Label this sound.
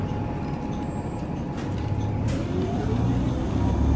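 engine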